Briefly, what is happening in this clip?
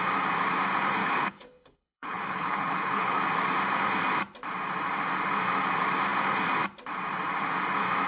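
Steady static hiss like white noise.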